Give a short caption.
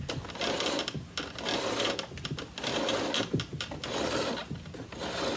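Power cord of a Riccar Pizzazz canister vacuum being drawn out of its cord-rewind reel in a series of pulls, each pull a rubbing, rasping slide of the cord through the housing.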